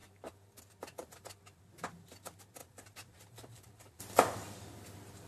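Chef's knife slicing a red chili into thin strips on a plastic cutting board: a quick run of light taps on the board, several a second, then one louder knock about four seconds in.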